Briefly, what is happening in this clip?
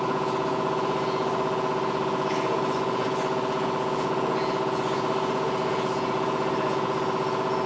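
Inside a moving Bogdan trolleybus: a steady electric whine made of several constant tones over the rumble of the ride, with scattered light clicks and rattles.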